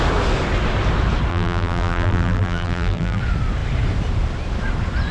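Steady wind rumbling on the microphone over waves breaking and washing against the rocks of a jetty.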